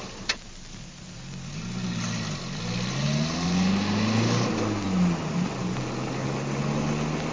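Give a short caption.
A telephone ringing.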